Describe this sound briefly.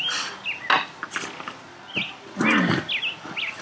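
Birds chirping in short scattered calls.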